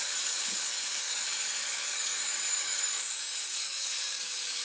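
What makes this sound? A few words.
angle grinder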